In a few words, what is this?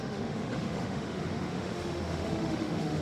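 tram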